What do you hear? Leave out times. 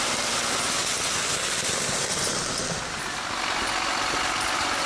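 IVECO 4x4 truck's diesel engine running steadily as it drives through snow.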